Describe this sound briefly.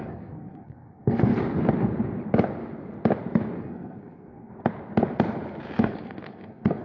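Distant fireworks going off.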